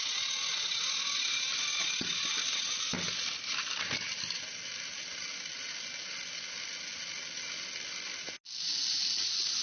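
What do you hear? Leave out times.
Battery-powered Thomas & Friends toy train engines running, their small motors and plastic gearboxes giving a steady high-pitched whir, with a few light plastic clacks.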